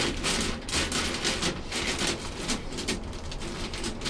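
Rapid, irregular clicking and clattering of small metal parts and hand tools during assembly of a steel tool cart.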